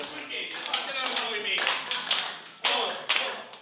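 Hand claps in a slow, even rhythm, about two a second, starting near the end, after a stretch of voices and light tapping.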